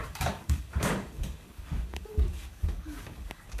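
Footsteps and handling knocks of people walking across the floor while carrying a hand-held camera: a run of irregular short thumps, two or three a second.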